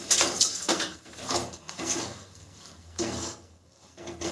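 Almonds pouring into a steel kadai of hot jaggery syrup, then a spatula stirring them through. It scrapes and clatters against the pan in repeated strokes.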